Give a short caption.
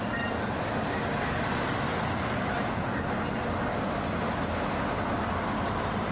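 Interior of an SOR NB 18 articulated city bus travelling at speed: a steady drone of engine, tyre and road noise heard from inside the cabin, unchanging throughout.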